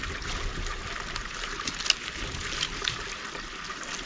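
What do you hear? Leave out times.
Dry leaves and twigs rustling and crunching as a rope is dragged and laid out across a leaf-covered forest floor, with sharp cracks now and then, over a steady background hiss.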